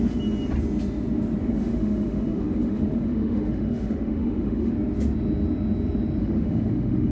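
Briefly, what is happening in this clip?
Cabin noise inside a moving city public-transport vehicle: a steady drive hum and road rumble.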